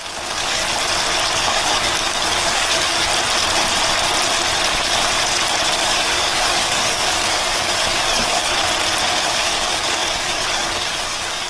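Thick egg masala gravy simmering in a pan: a steady bubbling, sizzling hiss that fades in at the start and fades out about a second before the end.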